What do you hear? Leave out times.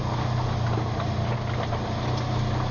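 Polaris RZR 900 side-by-side's twin-cylinder engine running steadily under way, heard from inside the cab.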